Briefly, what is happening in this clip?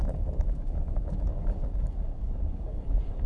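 Low steady rumble of a 2018 Subaru Forester driving slowly over snowy pavement, heard from inside the cabin.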